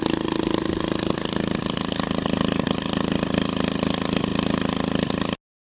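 Small homemade rewound 12 V DC motor spinning fast with a propeller on its shaft: a steady whir with a fast buzzing rattle. It cuts off suddenly about five and a half seconds in.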